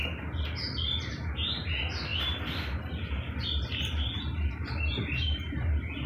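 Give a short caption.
Small birds chirping busily, many short high chirps close together throughout, over a low steady background rumble.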